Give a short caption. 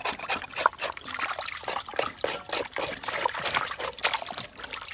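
Large knife scraping charred cow skin clean in a metal basin of water, with water splashing and trickling, in quick irregular strokes.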